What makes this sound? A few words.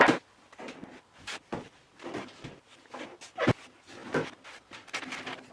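wood handling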